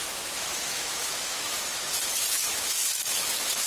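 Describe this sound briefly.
Hands scraping and sifting through loose, dry soil and roots to unearth small ñampi tubers, with scattered soft crackles and rustles.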